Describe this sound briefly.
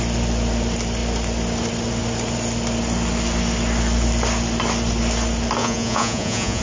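Noodles frying with a low, steady sizzle in a non-stick pan while a wooden spatula stirs and tosses them.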